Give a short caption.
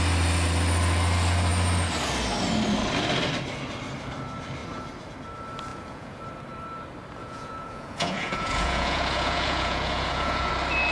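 Diesel engine of a fuel-oil tank truck stuck in snow, revving hard, dropping back.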